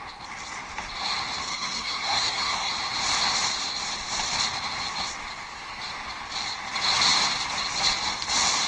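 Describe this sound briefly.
Bicycle being ridden off-road.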